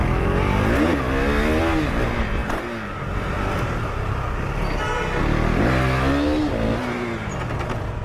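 KTM RC 390's single-cylinder engine pulling the bike away and accelerating. Its pitch rises twice through the gears, about half a second in and again around the middle, over steady road noise.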